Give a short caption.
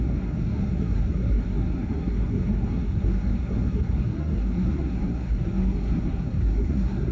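Boeing 737-800's CFM56-7B turbofan engines running at taxi power, with the rumble of the airframe and tyres rolling over the taxiway, heard from inside the cabin. There is a steady low rumble.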